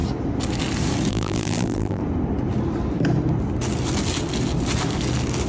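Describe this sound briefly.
Packaging being opened by hand: long stretches of tearing and crinkling wrapping, broken by a few sharp clicks.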